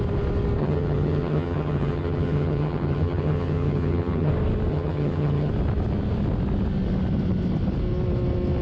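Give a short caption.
Triumph Daytona 675R's inline-three engine through a Yoshimura Alpha full exhaust, pulling away and revving up hard.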